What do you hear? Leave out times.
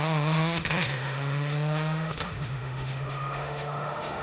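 Rally car engines at full throttle.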